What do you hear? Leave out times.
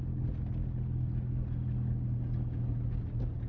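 2019 Toyota Highlander's V6 engine with a cut exhaust, heard from inside the cabin while driving.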